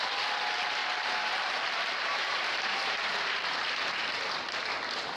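Audience applauding steadily, dense clapping that eases off a little near the end.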